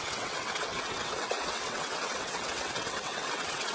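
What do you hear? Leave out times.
Water gushing steadily out of a split in an old tree trunk and splashing into the flooded puddle at its base.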